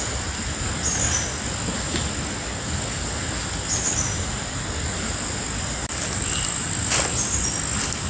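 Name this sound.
insect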